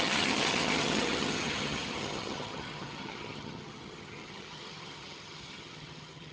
Sound effects > Vehicles
Car passing by in stereo from left to right.